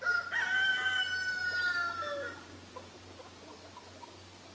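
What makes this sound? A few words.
rooster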